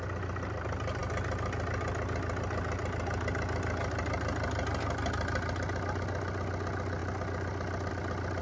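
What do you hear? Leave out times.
International Harvester TD-6 crawler tractor's four-cylinder diesel engine running steadily with a fast, even beat while the crawler is driven about, the engine newly revived after years standing in a barn.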